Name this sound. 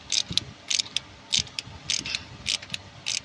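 ratchet wrench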